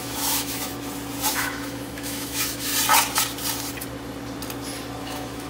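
Paintbrush scrubbing and dabbing on paper in several short scratchy strokes, over a steady low hum, with a sharper sound about two and a half seconds in.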